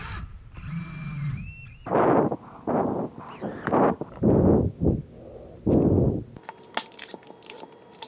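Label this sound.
cordless drill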